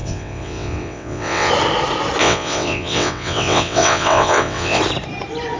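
Cat crunching dry kibble, a few sharp crunches about three and a half seconds in and a scattering of fainter ones. A soft rushing noise comes in around one and a half seconds in.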